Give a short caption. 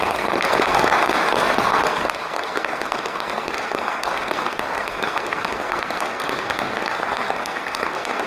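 Audience and band applauding.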